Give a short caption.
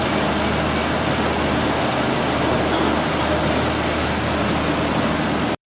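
Mechanical noise.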